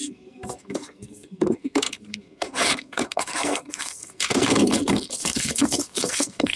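A box cutter slitting open a sealed trading-card hobby box, and its wrapping being torn and crinkled: a run of scraping and tearing noises, sparse at first and growing denser and louder about halfway through.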